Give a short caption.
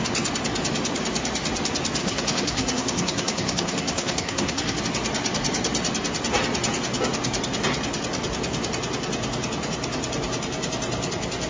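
Chocolate enrobing machine running: its wire-mesh conveyor and drive make a steady, rapid, even mechanical ticking.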